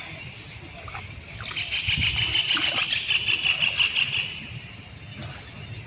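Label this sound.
grass rustling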